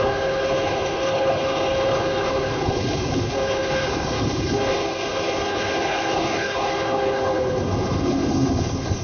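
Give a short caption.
Horn of the lead locomotive, a GE AC44CW, on a freight train, sounding the grade-crossing signal: two long blasts, one short and a final long one. Under the horn is the rumble of the approaching diesel locomotives.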